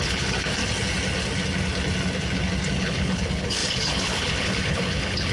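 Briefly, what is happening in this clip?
Marinated meat pieces deep-frying in hot oil in a steel kadhai.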